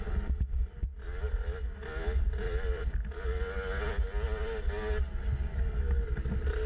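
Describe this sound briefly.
65cc two-stroke dirt bike engine revving up and down as the throttle is opened and shut, over a heavy low rumble.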